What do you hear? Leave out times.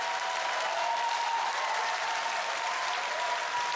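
Large studio audience applauding steadily, with a thin high tone held over the clapping for most of it.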